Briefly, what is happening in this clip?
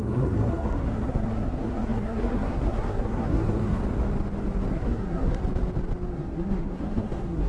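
Kawasaki Z800's inline-four engine under heavy wind rush at high speed.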